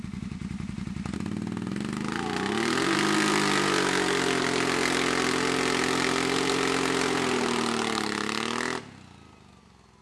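Arctic Cat ATV engine running at low revs, then revved up about two seconds in and held high as its rear wheels spin on the pavement. The revs fall away about nine seconds in and the sound fades out.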